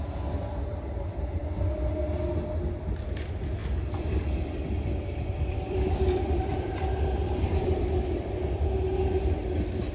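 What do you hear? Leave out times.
Sydney Trains double-deck electric train moving past close along the platform.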